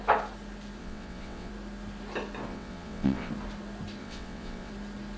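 A few short knocks and clatters, like hands and small things bumping on a high-chair tray: two sharp ones close together at the start, then lighter ones and a duller thud around the middle. A steady low hum runs underneath.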